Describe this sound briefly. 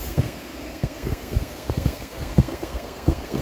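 Footsteps in deep fresh snow.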